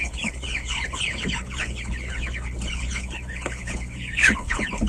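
A flock of young chickens (Mechelen cuckoo, Faverolles, Bresse Gauloise and Borkovska Barvista pullets and cockerels) peeping without a break: many short, high-pitched, falling peeps overlap, several a second, with one louder call about four seconds in.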